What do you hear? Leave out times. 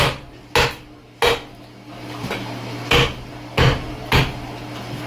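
Sharp knocks of a knife chopping at a raw pig's head on a plastic cutting board.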